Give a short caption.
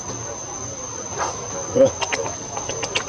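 Steady high-pitched insect drone throughout.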